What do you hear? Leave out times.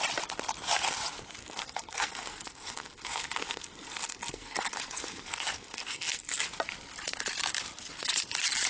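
Pak choi being cut and its crisp leaves snapped and torn off the head: a quick string of crunches, snaps and crinkling. A quieter stretch follows.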